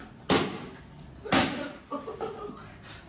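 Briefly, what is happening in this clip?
Plastic bottles being flipped and landing on a hard floor: five sharp knocks.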